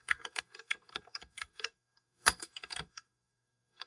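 Typing on a Commodore 128D's detached keyboard. A quick run of key clicks is followed by two louder keystrokes about halfway through, a pause, and one last keystroke near the end.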